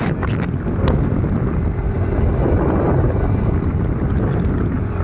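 Motorcycle riding along a paved road: steady engine and road noise mixed with wind buffeting the microphone.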